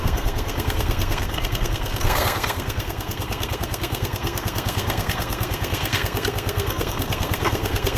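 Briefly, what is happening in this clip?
Suzuki GN125H motorcycle's single-cylinder four-stroke engine running steadily, with an even stream of firing pulses.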